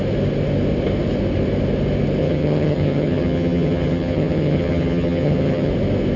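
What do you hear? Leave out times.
A steady low hum, with a few light clicks of a knife against a wooden cutting board as beef is trimmed.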